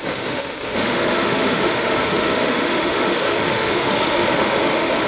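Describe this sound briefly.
Fiber laser marking machine burning a barcode into a plastic seal tag.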